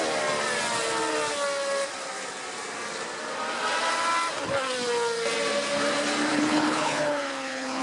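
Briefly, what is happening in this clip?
Several historic 1970s Formula 1 cars with Cosworth DFV V8 engines racing past at full throttle. The engine pitch rises and falls again and again as the cars accelerate, downshift and pass, and one car's sound overlaps the next.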